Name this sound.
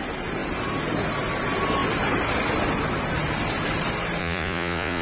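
street ambience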